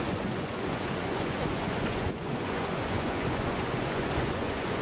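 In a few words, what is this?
stream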